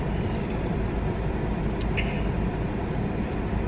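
Steady low rumble of a car idling, heard from inside its cabin, with a single sharp click about two seconds in.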